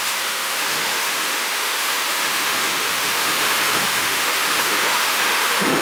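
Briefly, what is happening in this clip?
Thunderstorm with heavy rain and wind gusting to about 47 mph.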